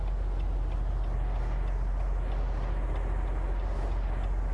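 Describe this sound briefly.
Semi truck's diesel engine running steadily at low speed, a deep even drone heard from inside the cab.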